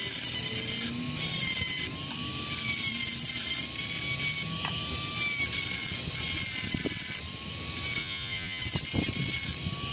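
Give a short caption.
Tacklife rotary tool running at high speed with a small abrasive bit, its motor whining steadily and wavering slightly in pitch.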